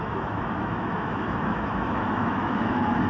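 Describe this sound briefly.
Konstal 105NWrMp tram, rebuilt by Protram with Protram traction motors, approaching on the rails and pulling up at the stop, its running noise swelling as it nears, with a faint high whine rising slowly in pitch. Car traffic runs on the road alongside.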